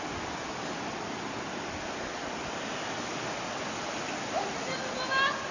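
Steady rush of sea surf washing in on the beach, with a person's voice briefly near the end.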